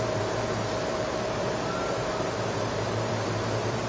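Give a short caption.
Steady room noise: an even hiss with a low hum and a faint constant mid-pitched tone, unchanging throughout.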